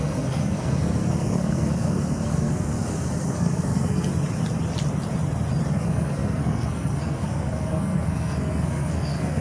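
A steady low rumble with a faint hiss above it and no clear events.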